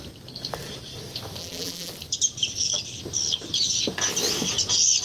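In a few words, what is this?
bird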